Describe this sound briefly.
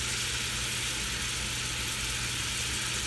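Rendered duck fat sizzling steadily in a pan with flour and butter just added.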